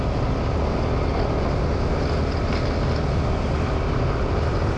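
Motorcycle running at a steady cruise, a constant low rumble with no change in speed.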